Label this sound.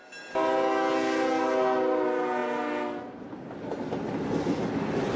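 train horn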